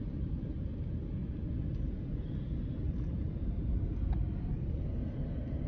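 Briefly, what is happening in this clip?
Steady low rumble of a vehicle driving on a dirt road, heard from inside the cabin: engine and tyre noise.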